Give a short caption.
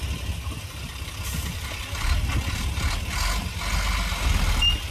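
Heavy earthmoving machines' diesel engines running with a deep, steady rumble.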